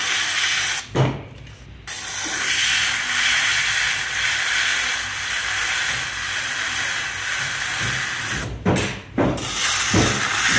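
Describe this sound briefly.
Steady hissing scrape of a round metal rib held against a leather-hard terracotta bowl spinning on a pottery wheel.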